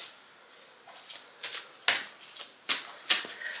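A deck of oracle cards being shuffled by hand: soft, irregular flicks and slaps of card on card, the sharpest about two and three seconds in.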